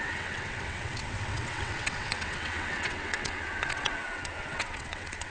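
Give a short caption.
Wind rushing over an action camera's microphone in paragliding flight, a steady noise with constant crackling and rattling clicks.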